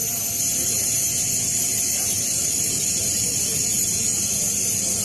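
Steady jet-turbine whine and rush of a military transport aircraft, heard from inside its cargo hold. It is loud and unbroken, with high, even tones over a constant rush.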